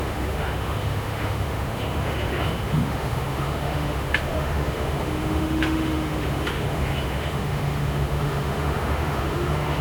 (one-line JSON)
{"title": "龍蝦洞, Hsiao Liouciou Island - On the coast", "date": "2014-11-01 15:48:00", "description": "On the coast, Birds singing, Sound of the wave\nZoom H2n MS+XY", "latitude": "22.34", "longitude": "120.39", "altitude": "6", "timezone": "Asia/Taipei"}